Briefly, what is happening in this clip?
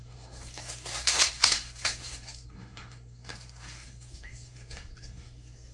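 A small pet-treat package being opened and handled by hand.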